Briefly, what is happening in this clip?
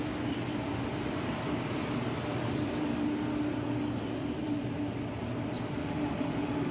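KTX-Sancheon high-speed train rolling slowly along the platform as it pulls in, with a continuous rumble and a steady low hum.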